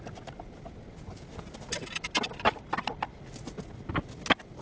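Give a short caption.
Floor jack and jack stand being worked under a zero-turn mower: scattered metal clanks and knocks.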